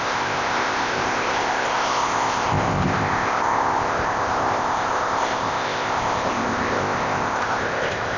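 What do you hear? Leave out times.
Steady outdoor background noise of distant road traffic and wind.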